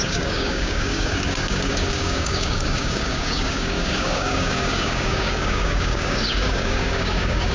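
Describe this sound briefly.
Birds chirping in short, scattered calls over the steady low rumble of open-air city ambience.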